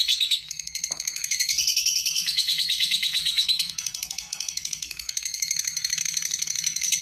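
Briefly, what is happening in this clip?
Fischer's lovebird giving its long 'ngekek' chatter.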